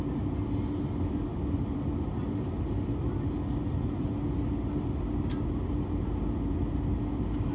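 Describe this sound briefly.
Steady cabin noise of an Airbus A320 during its descent: the drone of the underwing jet engine and rushing airflow, with a steady low hum throughout.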